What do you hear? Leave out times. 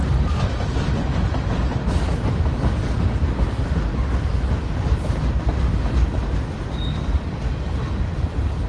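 Freight cars of a long manifest train (tank cars, covered hoppers and boxcars) rolling past: a steady rumble of steel wheels on rail with clickety-clack over the rail joints, and a few brief faint wheel squeals.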